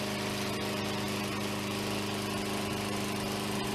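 Troy-Bilt XP 21-inch mower's 7.75 hp Briggs & Stratton OHV engine running at a steady speed.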